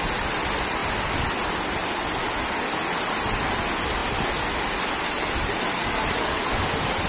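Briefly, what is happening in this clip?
Floodwater rushing down a street in a fast torrent: a steady, even rushing noise.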